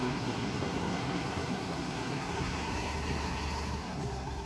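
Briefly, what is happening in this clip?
Intercity coach's diesel engine running as the bus turns past at low speed and drives away.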